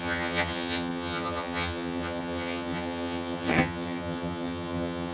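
Hands handling a plastic Play-Doh tub and pulling the modelling clay out: a string of small clicks and light crackles, with one sharper knock nearly four seconds in.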